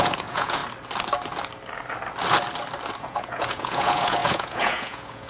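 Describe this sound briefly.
Silvery packaging waste being crinkled and crumpled by hand.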